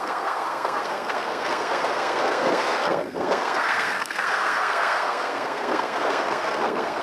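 Skis sliding and scraping over packed snow during a steady downhill run, mixed with wind rushing over the microphone. It eases off briefly a little over two and a half seconds in.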